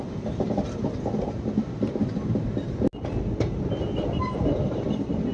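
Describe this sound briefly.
Passenger train coaches running along the track, a steady rumble with wheels clattering over rail joints, heard from beside the open coach side. Faint high wheel squeals come in briefly a couple of times.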